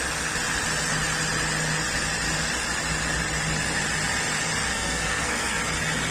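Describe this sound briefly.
Corded electric hair clipper running steadily while cutting a man's hair.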